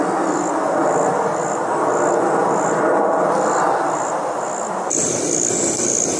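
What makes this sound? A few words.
insect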